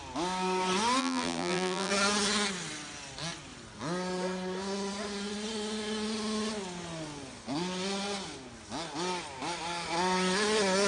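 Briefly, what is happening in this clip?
Two-stroke 30.5cc OBR modified gas engine of a Losi 5ive-T 1/5-scale RC truck, its pitch rising and falling again and again as the throttle is worked.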